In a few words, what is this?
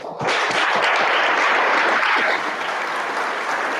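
applause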